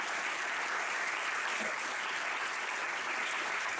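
Audience applauding: steady, dense clapping with no break.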